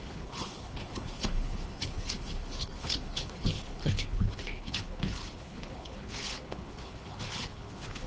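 Hands kneading a lump of dough on a floured pastry board: irregular soft thumps and squishes as the dough is pressed and folded, with dry rubbing and scraping of hands and dough against the board.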